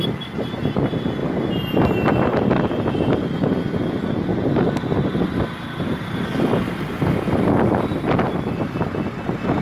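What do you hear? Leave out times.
Wind buffeting the microphone of a phone carried in an open vehicle on the move, over the steady engine and tyre noise of road traffic, with gusts coming and going throughout.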